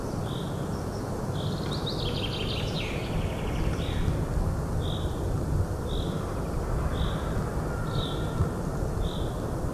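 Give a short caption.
Forest ambience under a steady hiss of wind or noise.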